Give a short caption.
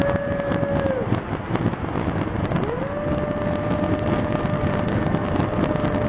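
Fireworks slowed down and played in reverse.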